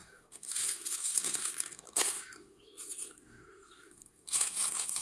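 Plastic wrapping on spools of nylon fishing line crinkling as they are handled, in several bursts with short pauses between them.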